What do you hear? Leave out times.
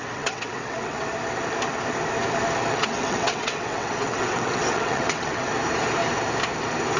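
An 18-head isobaric can filler and seaming machine running, with a steady mechanical din and irregular sharp metallic clicks and clanks as aluminium cans pass through the star wheels.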